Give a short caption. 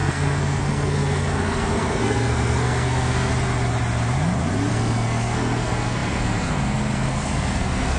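A vehicle's engine heard from inside the cabin, accelerating up to highway speed.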